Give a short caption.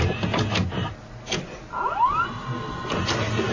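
VCR mechanism loading a VHS cassette.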